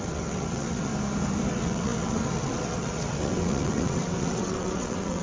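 Honeybees humming steadily over the open hive's top bars, a low even drone with a few fainter higher tones.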